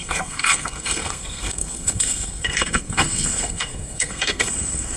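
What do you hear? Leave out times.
A spanner working a bolt on the flange of a water pump's delivery pipe: scattered metal clicks and clinks.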